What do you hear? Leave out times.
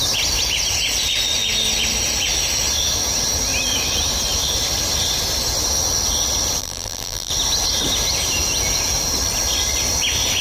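Steady high-pitched drone of tropical forest insects.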